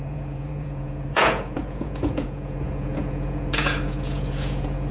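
Kitchen handling of a plastic storage jar of red lentils: a sharp knock about one and a half seconds in, a few light clicks, and a short rattle. Near the end the dry lentils start pouring out of the jar with a soft hiss.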